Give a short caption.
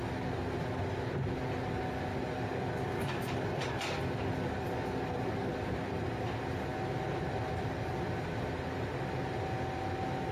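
Interior running sound of a JR 103 series electric commuter train: the MT55 traction motors of the adjoining motor car give a steady whine over the rumble of the wheels on the rails. A few rail-joint clacks come through.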